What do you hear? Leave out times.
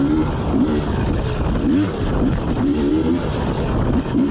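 Enduro dirt bike engine, heard from on the bike, revving up and down over and over as the rider works the throttle along a rough track.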